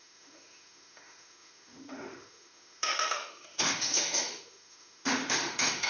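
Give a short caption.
Metal spoons and aluminium pots and lids clinking and clattering as food is stirred and pots are handled on a gas stove.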